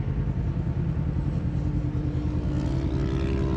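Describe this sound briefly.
Side-by-side UTV engine running under load while driving on sand.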